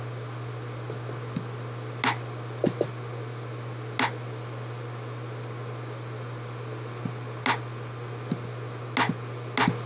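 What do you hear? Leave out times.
Sharp clicks of a computer mouse button, about ten of them spread irregularly, a few in quick pairs, over a steady low hum.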